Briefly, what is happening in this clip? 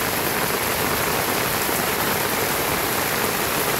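Heavy rain pouring down steadily, a loud even hiss.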